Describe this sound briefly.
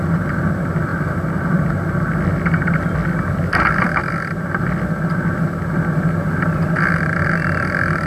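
Steady rolling noise of a touring bicycle riding on an asphalt lane, picked up by a camera on the moving bike, with a few sharp knocks.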